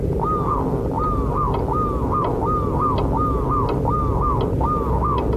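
Zebra dove (perkutut) cooing: a fast, even run of short arched double notes, about two a second, over a steady low rumble.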